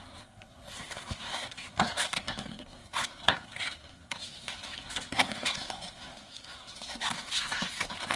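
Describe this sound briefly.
Pages of a hardcover photobook being turned by hand: paper rustling, with several sharp flicks and taps as pages are separated, lifted and laid flat.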